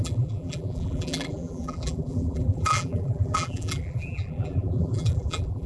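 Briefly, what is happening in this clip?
Irregular light metallic clicks and clinks from an Audi 2.0 TFSI's timing chain and camshaft sprockets being worked by hand, as the chain is fitted to line up the cam timing marks.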